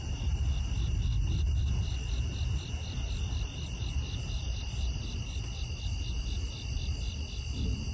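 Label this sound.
insects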